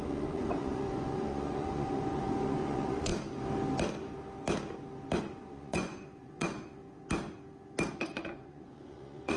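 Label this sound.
hammer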